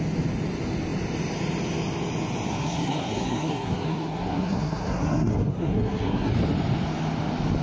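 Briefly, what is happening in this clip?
Airliner engines running loud and steady.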